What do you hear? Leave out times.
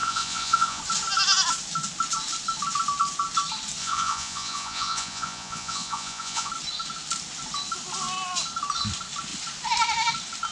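Birds calling outdoors.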